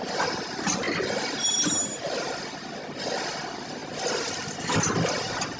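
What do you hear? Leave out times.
Vertical form-fill-seal packaging machine running.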